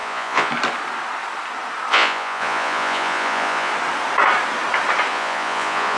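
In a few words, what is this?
espresso machine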